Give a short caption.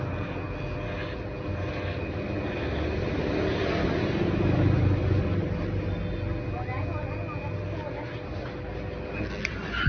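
Electric hair clippers running with a steady hum while trimming short hair over a comb.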